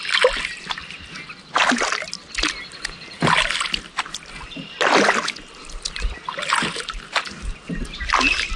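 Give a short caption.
Kayak paddle blades dipping into calm lake water, with repeated splashes and drips from the strokes all through.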